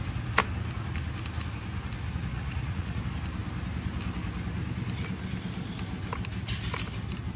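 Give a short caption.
A flat steel hoof blade pares and shaves a donkey's hoof on a wooden block, giving scattered sharp cuts and knocks. Under it runs a steady low rumble like a running motor.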